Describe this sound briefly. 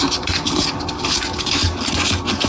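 Construction paper being rolled up by hand around a wooden craft stick, rustling and crackling in many small, irregular clicks.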